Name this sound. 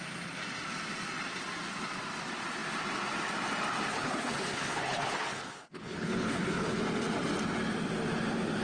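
tractor engine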